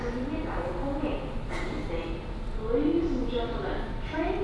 THSR Hsinchu, Zhubei City - At the station
At the station